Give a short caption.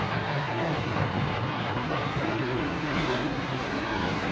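Steady city ambience: a constant rush of distant road traffic with a faint engine hum underneath.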